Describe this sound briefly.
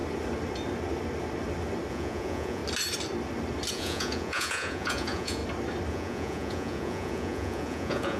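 Scattered metallic clinks and knocks from a steel sword blade and bar clamps being handled on a vise, over a steady rushing background from a running forge burner.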